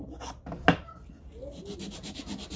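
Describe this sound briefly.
Cordless drill running steadily as it drills into plywood.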